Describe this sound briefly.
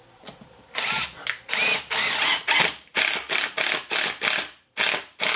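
Cordless drill-driver driving screws into hardwood, in three runs of quick stop-start spurts of the motor with short pauses between them.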